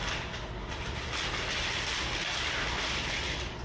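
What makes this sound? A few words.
paintbrush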